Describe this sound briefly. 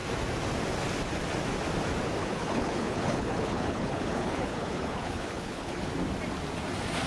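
Ocean surf washing and breaking, steady and continuous, with wind rumbling on the microphone.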